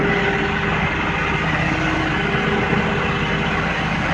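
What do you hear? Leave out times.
Steady hum of running industrial machinery, engine-like, with a few held tones.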